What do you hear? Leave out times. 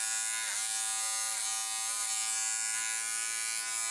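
Small Wahl electric hair clipper buzzing steadily as it is run through short hair at the nape.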